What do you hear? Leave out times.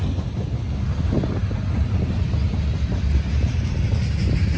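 Freight train rolling past close by: a steady low rumble of diesel locomotives and of wheels on the rails.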